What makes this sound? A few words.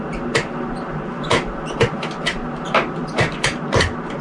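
box cutter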